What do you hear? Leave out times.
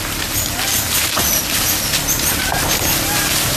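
Animal calls.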